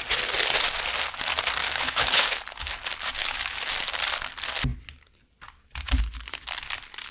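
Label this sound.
parchment paper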